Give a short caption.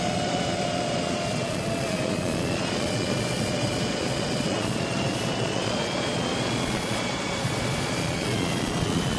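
GEPRC CinePro 4K FPV quadcopter's brushless motors and propellers whining steadily over a hiss of rushing air. Several pitches drift and glide up and down together as the throttle changes.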